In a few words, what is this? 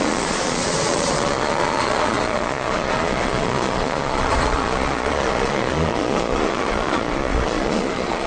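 diesel train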